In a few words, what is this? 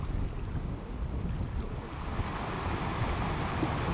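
wave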